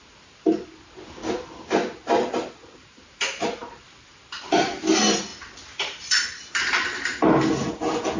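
A string of short, irregular clinks, knocks and scrapes as a metal triangle square is set down and shifted on a vanity cabinet's particleboard floor. The loudest knocks come near the end.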